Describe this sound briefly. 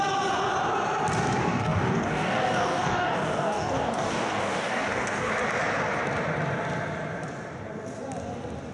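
Futsal game in a large sports hall: voices shouting and calling over the play, with the ball kicked and bouncing on the wooden court.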